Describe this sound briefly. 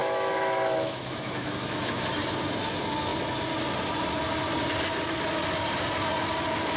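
Union Pacific diesel freight train.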